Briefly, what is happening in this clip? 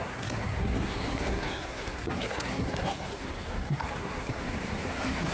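Water lapping and splashing around a kayak's hull, with small irregular drips and splashes and some wind on the microphone.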